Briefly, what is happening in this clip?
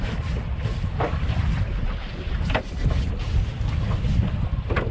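Wind buffeting the microphone over choppy sea, with about five short splashes of waves slapping against the boat's hull.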